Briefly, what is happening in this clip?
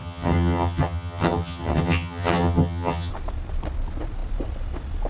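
Close-up sound of a person chewing mouthfuls of leafy greens and bits of smoked pork eaten by hand, with many small wet mouth clicks.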